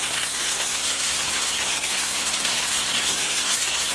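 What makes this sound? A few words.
water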